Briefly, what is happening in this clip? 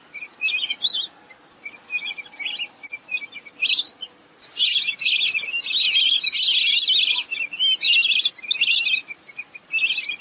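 A flock of fulvous whistling ducks calling: many high-pitched whistles overlapping into a dense chorus.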